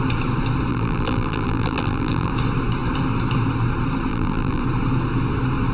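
Steady background hiss and low hum, with a few faint clicks.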